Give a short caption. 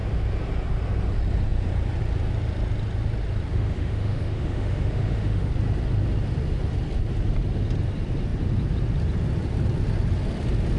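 Steady road and traffic noise from riding a motorbike in dense motorbike traffic, with a strong low rumble.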